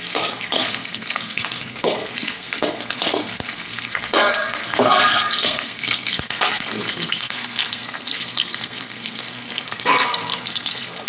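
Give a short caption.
Onion, ginger, garlic, lemongrass, chillies and curry leaves sizzling in hot oil in a metal wok while a metal slotted spatula keeps turning them, with many quick clicks and scrapes of metal on metal.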